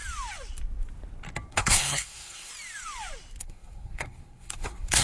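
Milwaukee 18-volt cordless impact wrench hammering lug nuts off a trailer wheel in short trigger pulls, twice in longer bursts (about two seconds in and near the end), each burst followed by the motor's whine dropping in pitch as it spins down.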